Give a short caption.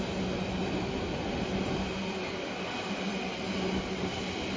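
Locomotive-hauled freight train of tank containers on flat wagons running past: a steady hum from the locomotive over the rumble of wheels on the rails.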